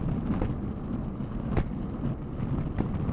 Spring Garden St, Philadelphia, PA, USA - USA Luggage Bag Drag #5
Recorded as part of the 'Put The Needle On The Record' project by Laurence Colbert in 2019.
Pennsylvania, United States, September 2019